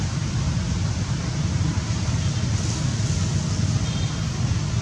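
Steady low outdoor rumble, with a few faint high chirps about four seconds in.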